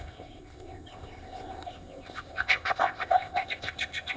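Young Rhode Island Red chickens clucking softly. Then, about two seconds in, a quick run of loud squawks as one chicken is grabbed by hand.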